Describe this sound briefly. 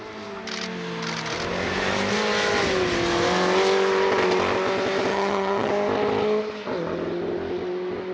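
Škoda 130 RS race car's four-cylinder engine revving hard on track, its pitch climbing through the gears and dropping and swooping under braking and downshifts, loudest in two stretches as the car passes close.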